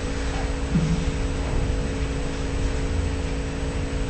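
Room tone: a steady low rumble with a constant electrical-sounding hum and no speech.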